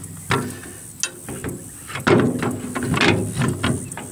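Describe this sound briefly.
Steel chain rattling and a red high-lift farm jack clanking and clicking as they are handled and set up on a brush hog's rusty steel blade pan, rigged to pull the rust-seized pan off the gearbox shaft. Irregular clusters of metal clanks and chain rattles.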